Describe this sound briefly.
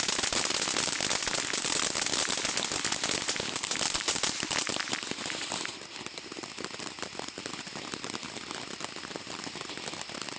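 Pyro Planet 'Prismatic' 200-gram fountain firework burning with a steady hissing, crackling spray of sparks.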